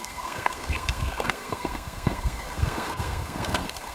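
Skis crunching through snow in uneven, repeated strides, with short clicks among the low thumps.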